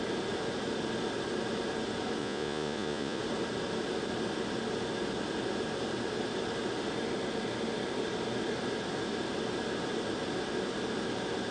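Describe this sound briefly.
Steady blowing hiss of a hot air rework station heating a freshly placed solder ball on a GPU memory pad so that it reflows. The airflow holds constant, with a faint steady whine above the rushing air.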